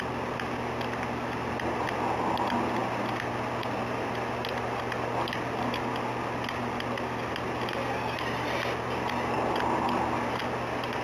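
Knife blade scraping the metal end terminal of a cylindrical lithium-ion cell, giving sharp irregular clicks about once or twice a second and a louder scrape near the end: the terminal is being cleaned bare so solder will take to it. A steady low hum runs underneath.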